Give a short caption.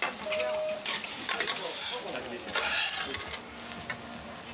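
Okonomiyaki with noodles frying on a hot iron teppan griddle.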